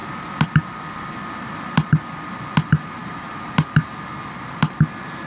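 Computer mouse button clicking in quick pairs, each a press and release, six times, with about a second between pairs, as on-screen camera buttons are clicked.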